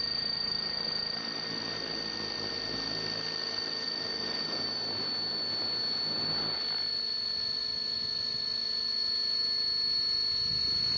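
Align T-Rex 600 radio-controlled helicopter heard from its own onboard camera rig: a steady high-pitched motor whine over the whoosh of the rotors, the noise easing a little about six and a half seconds in.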